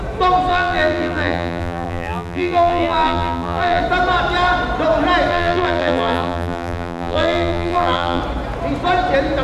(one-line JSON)
{"title": "Taipei, Taiwan - Protests", "date": "2012-03-08 11:15:00", "description": "Protests, Rode NT4+Zoom H4n", "latitude": "25.04", "longitude": "121.52", "altitude": "11", "timezone": "Asia/Taipei"}